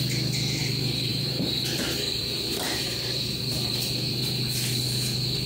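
Crickets trilling steadily at one high pitch, faint, over a low steady hum. A few soft knocks come through, the loudest about three seconds in.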